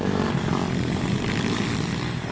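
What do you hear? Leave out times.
Several pit bikes racing past on a dirt track, their small single-cylinder engines revving up and down through the gears.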